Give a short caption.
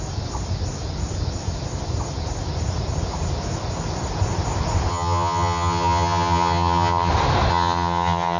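Insects chirping in a fast, even pulse.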